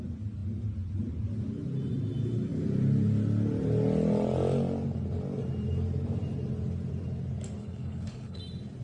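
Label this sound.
motor vehicle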